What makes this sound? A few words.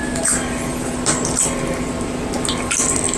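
rooster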